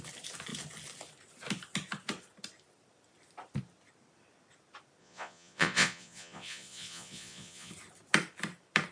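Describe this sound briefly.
Screwdriver and small screws worked on a laptop's plastic bottom cover: irregular sharp clicks and taps with short scratchy scrapes as the cover screws are undone and set down.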